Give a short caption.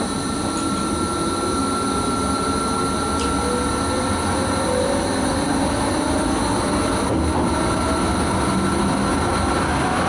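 Electric Sprinter train heard from the driver's cab: a few sharp clicks.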